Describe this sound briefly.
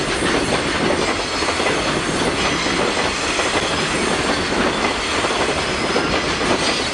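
Freight train of Koki container wagons rolling past, wheels clattering over the rail joints in a steady run of clicks.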